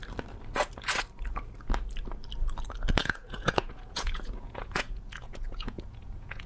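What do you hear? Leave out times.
Close-miked eating of small marinated crabs: irregular crunching and crackling snaps of shell being bitten.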